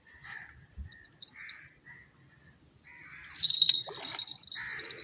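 Crows cawing a few times. About three seconds in, a louder stretch of noise lasting about two seconds: splashing as a hooked thail is netted in the shallows.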